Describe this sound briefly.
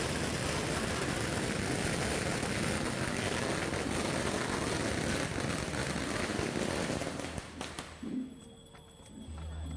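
Strings of firecrackers going off in a rapid crackle of bangs.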